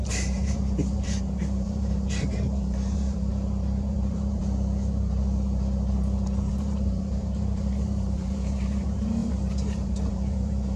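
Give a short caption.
A motor vehicle's engine idling steadily as a low hum.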